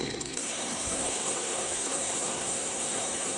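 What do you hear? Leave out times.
Shimano Deore XT FH-M8010 rear freehub freewheeling as the wheel spins.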